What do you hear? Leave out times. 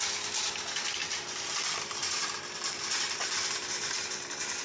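Wire shopping cart rattling and clattering as it is pushed over pavement, its metal basket and casters jangling in a steady stream of irregular clicks, with a faint steady hum underneath.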